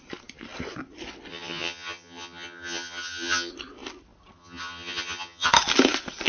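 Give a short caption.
Two people biting into and chewing crisp unripe green plums close to the microphone: irregular sharp crunches of the firm fruit being bitten, with chewing between them.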